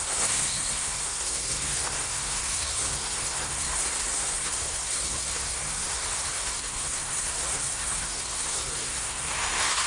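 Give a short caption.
Rice grains pouring in a thin stream from a swinging cone-shaped pendulum onto a handheld metal sheet and the rice-strewn floor, a steady hiss of pattering grains.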